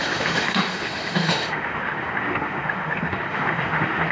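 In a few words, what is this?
boiling curry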